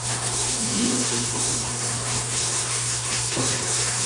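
Handheld shower sprayer running steadily, water spraying onto a dog's wet coat in a stainless steel tub.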